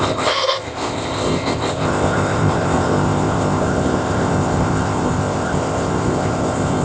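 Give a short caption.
Heavy rally truck diesel engine running close by, with a fast, even beat for much of the time and a steady low hum at other times.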